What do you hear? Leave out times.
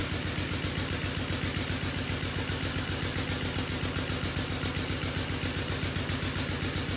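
A motor running steadily with an even, rapid pulse.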